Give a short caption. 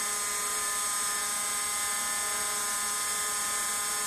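Hobby CNC router carving: its small spindle motor whines steadily at high speed while the cutter works through the block, with several steady tones layered together and no breaks.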